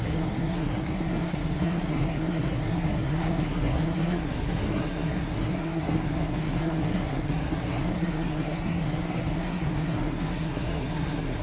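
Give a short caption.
Scania L94UB single-deck bus heard from inside the passenger saloon while cruising at a steady speed: a steady diesel engine drone, with one unchanging pitch, over road and tyre noise.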